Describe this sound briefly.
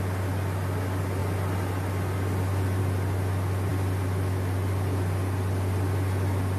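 Truck-mounted water-well drilling rig running steadily while boring a borehole, its engine giving a loud, constant low drone.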